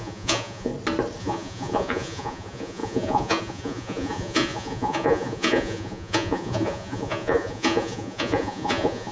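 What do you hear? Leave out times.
Potato and carrot pieces being stirred and sautéed in oil in a stainless steel pan: frequent irregular clicks and scrapes of the utensil against the metal over a light sizzle, with a steady hum underneath.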